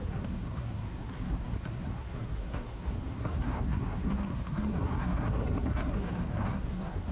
Maasvlakte, Maasvlakte Rotterdam, Niederlande - the first grass at the artificial beach
two akg 411p contact microphones in the grass on the dune.